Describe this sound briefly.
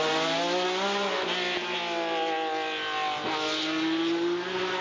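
Racing car engines revving hard.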